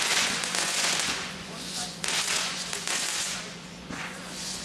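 Fireworks crackling in repeated swells of a second or two each, over a steady low hum.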